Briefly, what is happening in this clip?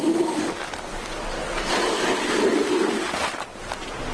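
A rubber squeegee pushed across a soaked, soapy rug, forcing the foamy water ahead of it in about three wet scraping strokes.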